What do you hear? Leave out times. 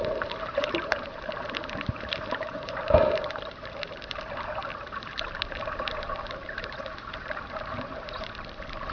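Underwater water noise heard through a camera housing, with many scattered sharp clicks and a couple of louder rushing swells.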